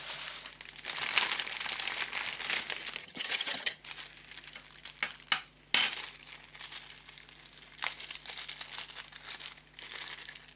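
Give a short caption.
Cardboard box being opened with light knocks and scrapes.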